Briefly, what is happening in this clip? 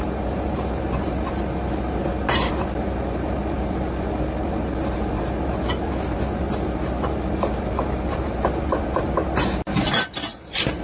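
Kitchen knife cutting red bell pepper and tomato on a wooden cutting board: scattered sharp knocks of the blade meeting the board.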